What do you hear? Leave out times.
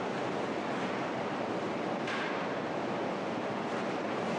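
Steady room noise hiss.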